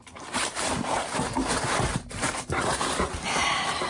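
Cardboard shoe box and sneakers being handled close to the microphone: a run of irregular knocks and thumps with rustling, the strongest thuds a little before the middle.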